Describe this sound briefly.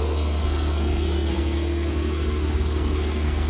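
A car engine idling.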